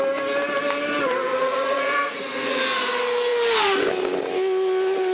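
Racing sport bike engine at high revs, its pitch climbing with a brief dip about a second in, then dropping sharply as the bike passes close, about four seconds in, with a rush of noise. After that a steady high engine note holds.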